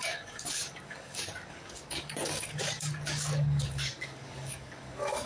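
Scattered light clicks, knocks and small metallic clinks as a circular saw is picked up and set on a length of timber, ready to cut but not yet running. A low hum swells for about a second and a half near the middle.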